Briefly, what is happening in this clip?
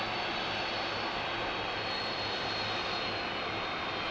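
McDonnell Douglas MD-11F freighter's jet engines running at low taxi power: a steady rushing sound with a thin high whine and a low hum held throughout.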